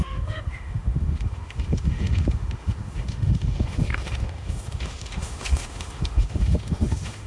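Wind rumbling on the microphone of a handheld camera while walking through long grass, with irregular footfalls and knocks.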